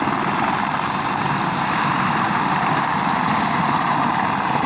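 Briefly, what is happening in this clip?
Apache attack helicopter running steadily.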